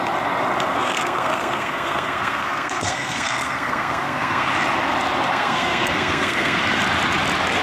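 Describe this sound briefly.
Steady rushing noise of wind and small waves on a lakeshore.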